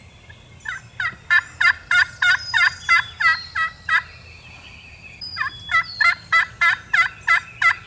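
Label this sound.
turkey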